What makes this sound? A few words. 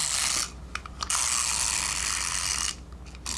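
toy clippers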